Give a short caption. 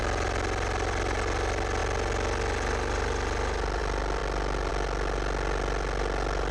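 Yamaha SR400's single-cylinder four-stroke engine running steadily.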